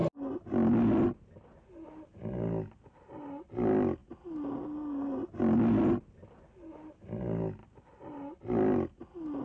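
Rhinoceros giving a run of short calls, roughly one a second, some bending up and down in pitch.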